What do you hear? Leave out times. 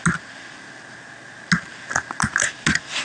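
Computer keyboard typing: single key clicks in short, irregular runs with pauses between them, as a string of characters is entered one key at a time.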